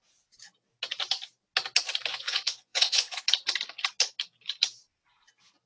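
Typing on a computer keyboard: a quick run of keystrokes that starts about half a second in and stops about a second before the end.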